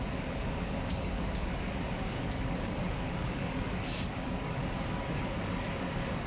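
A train running along its track: a steady rumble with a few light metallic clinks about one and three seconds in and a short hiss about four seconds in.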